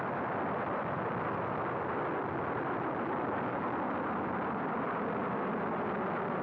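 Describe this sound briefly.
Titan II rocket at liftoff, its twin-chamber first-stage engine running: a steady, unbroken rush of noise that holds one level throughout.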